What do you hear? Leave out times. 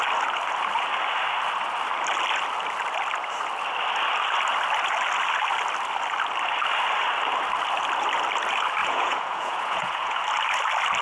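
Choppy sea water splashing and lapping against the hull of a sit-on-top fishing kayak, swelling louder at irregular intervals as waves pass.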